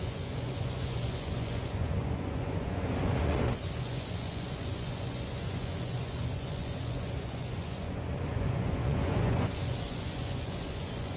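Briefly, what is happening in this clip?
Gravity-feed paint spray gun hissing as coats go on in passes.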